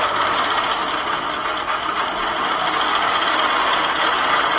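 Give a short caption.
Longarm quilting machine stitching across a quilt: a steady, fast mechanical running of needle and motor that swells and eases slightly as the head moves.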